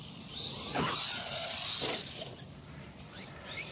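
JLB Cheetah RC buggy's brushless electric motor whining as it speeds across grass, with two sharp knocks about a second apart as it hits the ramp and lands.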